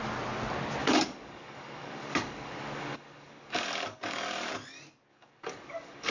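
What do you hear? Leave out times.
Cordless DeWalt impact driver backing screws out of a plywood nesting box in several short bursts, with wooden knocks and scraping as the box is worked loose and pulled out.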